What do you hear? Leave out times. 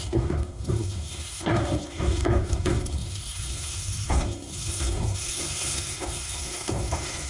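Pancake batter sizzling in a blue enamelware frying pan on a camp stove, with a slotted plastic spatula scraping and tapping against the pan a few times as the pancake is worked loose to flip it.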